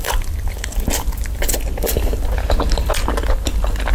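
A person chewing a bite of pan-fried khinkali (Georgian dumpling) close to the microphone: many short, sharp, irregular mouth clicks and crackles of chewing.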